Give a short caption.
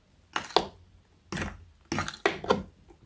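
Thick white foam being stirred and folded in a glass bowl with a metal stirrer: about a dozen short, wet squishing strokes at irregular intervals.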